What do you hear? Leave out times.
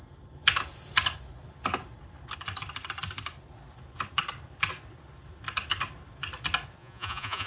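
Typing on a computer keyboard: irregular runs of keystroke clicks with short pauses, over a low steady hum.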